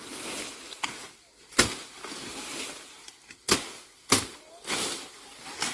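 Several sharp chopping strikes of a hand tool, the loudest about one and a half, three and a half and four seconds in, with rustling of vegetation between them.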